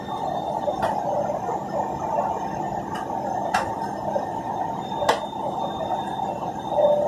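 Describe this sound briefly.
Steady airliner cabin noise during the climb after takeoff, heard from a window seat, with occasional sharp clicks scattered through it.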